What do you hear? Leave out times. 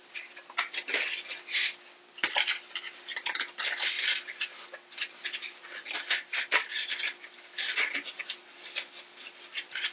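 Flat rattan reed scraping and crackling as it is woven in and out between a basket's reed spokes: irregular short scratchy sounds.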